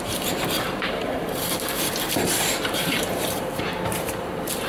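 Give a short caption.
A kitchen knife slicing through a raw pork neck on an end-grain wooden cutting board, with irregular knocks of the blade and meat on the board, a few of them sharper than the rest.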